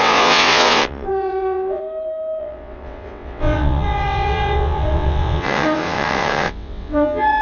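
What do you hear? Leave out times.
A string of British diesel locomotive horns, one short clip after another, each horn sounding its two-tone call with the notes stepping between a high and a low pitch. A heavy diesel engine rumble runs under one of the horn blasts.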